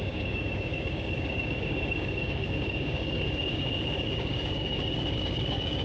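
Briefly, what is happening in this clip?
Class 20 diesel locomotive, with its English Electric eight-cylinder diesel engine, working as it pulls its train away and approaches.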